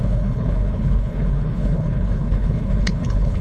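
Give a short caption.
Honda car driving, heard from inside the cabin: a steady low engine and road rumble, with a few faint clicks.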